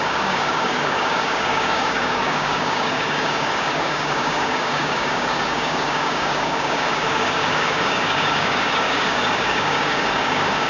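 Tesflex 250 eight-colour flexographic label press running in production: a steady mechanical whir from its rollers and drives, with a few steady tones in it.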